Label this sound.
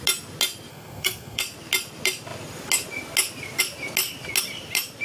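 machete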